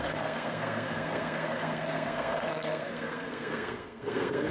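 Electric countertop blender motor running steadily as it blends a thick batter of eggs, milk, oil, tapioca starch and cheese, then stopping about four seconds in. A brief low sound follows near the end.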